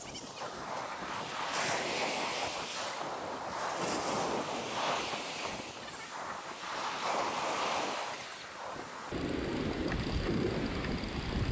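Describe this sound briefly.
Ocean surf breaking on a sandy beach, several waves crashing and washing in one after another.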